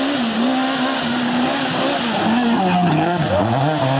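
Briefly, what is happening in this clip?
Rally car engine held at high revs through a corner.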